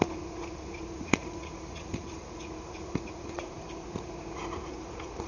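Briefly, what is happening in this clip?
Hooves of a cantering horse on a sand arena floor.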